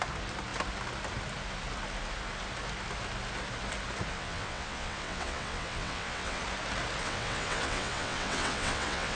Berlin Bürknerstr., backyard window - spring day, it starts to rain
it starts to rain after a warm early summer day.